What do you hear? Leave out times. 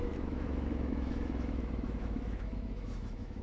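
Yamaha Ténéré 700's parallel-twin engine running as the motorcycle is ridden on a rough sandy dirt road, its pitch rising and falling with throttle and gear changes.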